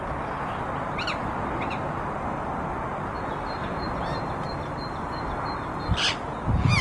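Syrian woodpecker calling: short, sharp notes, two faint ones about a second in and three louder ones near the end, over steady background hiss. A low rumble comes in just before the end.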